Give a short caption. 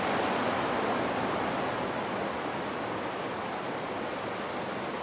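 Ocean surf washing into a sandy cove and breaking on rocks.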